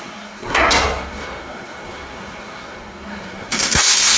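Wire-feed welder arc crackling as steel angle iron is welded: a short burst about a second in, then a longer crackling weld that starts near the end. A low steady hum runs between the welds.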